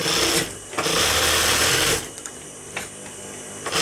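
Sewing machine stitching in stop-start runs: a short run, a longer run of about a second, a pause, then it starts stitching again near the end. It is sewing a second line of stitching along the fabric of a petticoat.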